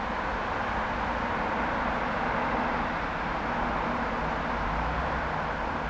Lithuania, Kedainiai, traffic in the distance
just some traffic
18 November